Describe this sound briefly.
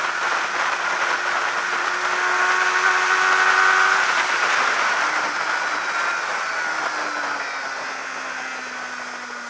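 600cc supersport racing motorcycle engine at racing speed.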